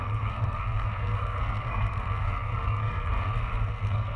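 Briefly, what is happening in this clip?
Wind rushing over a handlebar-mounted action camera on a road bike ridden at about 25 to 30 mph, with tyre and road noise underneath. Occasional sharp clicks and knocks stand out.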